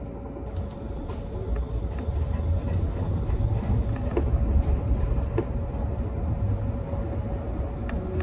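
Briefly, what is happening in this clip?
Trolleybus ride noise heard from inside while it drives: a low rumble of tyres on the road, a steady hum held throughout, and scattered light clicks and rattles.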